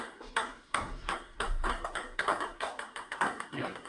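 Table tennis balls being hit and bouncing: a quick, irregular string of light clicks of balls on paddles and table, several a second.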